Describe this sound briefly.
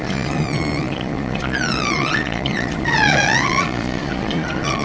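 Small electric screw oil press running with a steady hum while it crushes apricot kernels.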